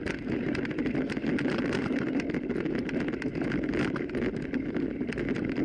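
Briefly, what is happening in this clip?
Mountain bike ridden over rough ground: a steady rumble of tyres and wind with a constant clatter of small rattles and knocks.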